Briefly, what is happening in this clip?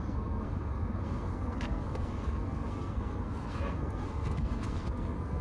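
Steady low rumble inside a car cabin, with a few faint clicks and rustles scattered through it.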